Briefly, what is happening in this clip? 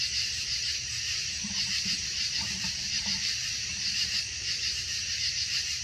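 A steady chorus of night insects chirring, a dense high trill with a fast pulse, over a low steady rumble.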